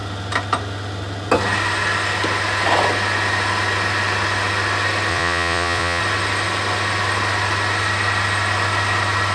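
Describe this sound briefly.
Myford Super 7 lathe running steadily with a small bar spinning in its collet chuck during a light finishing cut, a low hum under a steady whine.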